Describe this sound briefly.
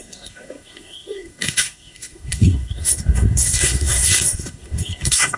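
Chopsticks and fingers stirring and picking at fried noodles in a styrofoam takeaway box.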